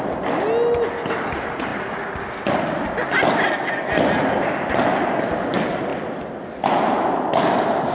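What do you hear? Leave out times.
Irregular thuds of balls being struck, each ringing out in a large echoing hall, over a constant background of indistinct voices.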